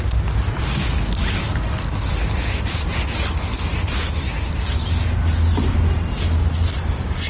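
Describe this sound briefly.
Kitchen knife cutting and trimming raw beef liver on a wooden cutting board: a string of short, faint scraping and slicing strokes over a low rumble.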